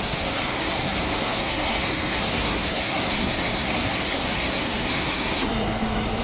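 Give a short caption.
A waterfall's water pouring steadily down the rocks, a loud, even rush with no let-up.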